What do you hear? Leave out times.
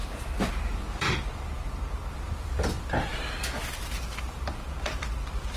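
Hands refitting hoses and electrical plugs in a car engine bay: a few scattered sharp clicks and knocks of plastic parts being handled and pressed on.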